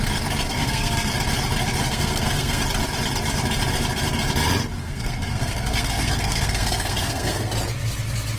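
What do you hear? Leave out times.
Pontiac 467-cubic-inch V8 in a 1969 GTO running through newly fitted electric exhaust cutouts, a loud unmuffled rumble heard close to the exhaust under the car.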